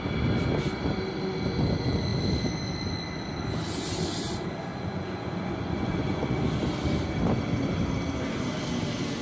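A Hudson-Bergen Light Rail low-floor electric light-rail car running in alongside the platform and slowing to a stop, a steady rumble of wheels and running gear under a steady high whine. A short hiss sounds about four seconds in.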